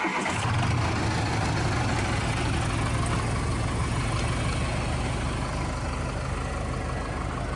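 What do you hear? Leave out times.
Sonalika Tiger DI 65 4x4 tractor's common-rail diesel engine running.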